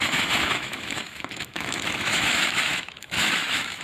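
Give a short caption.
Plastic bag and paper packets crinkling and rustling as they are handled, with small clicks and taps.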